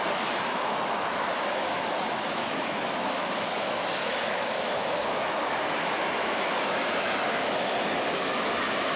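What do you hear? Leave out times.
Harrier jump jet hovering, its Rolls-Royce Pegasus vectored-thrust turbofan making a loud, steady jet noise that holds without change.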